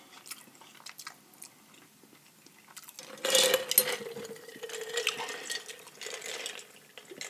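Drink being sipped through a straw from a glass jar, with wet liquid sounds. It starts about three seconds in, loudest at first, with a steady tone running under it for a few seconds.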